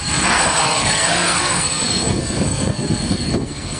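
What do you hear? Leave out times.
Small electric quadcopter's propellers and motors buzzing with a steady high whine.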